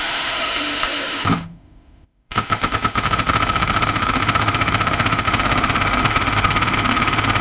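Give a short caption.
DeWalt 12V Xtreme DCF801 brushless impact driver on its slowest mode driving a three-inch screw into wood.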